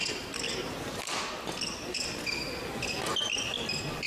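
Badminton doubles rally: sharp racket hits on the shuttlecock every second or two, with players' shoes squeaking on the court between them.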